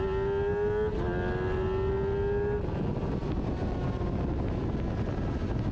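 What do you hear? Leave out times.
Motorcycle engine heard from onboard over heavy wind rush, its pitch rising under acceleration and falling off into corners.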